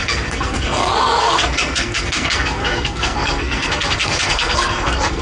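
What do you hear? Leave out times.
Black-crowned night heron nestlings giving rapid clicking, clucking begging calls in repeated bursts.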